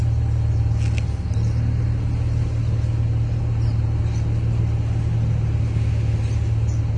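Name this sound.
engine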